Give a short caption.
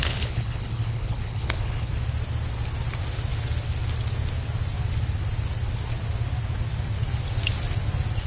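Steady high-pitched chorus of insects.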